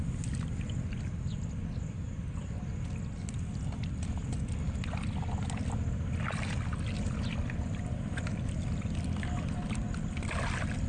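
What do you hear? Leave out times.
Small splashes and sloshing of hands and fish moving in shallow muddy water, a dozen or so short ones scattered through, over a faint steady low rumble.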